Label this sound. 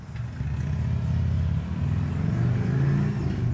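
vehicle engine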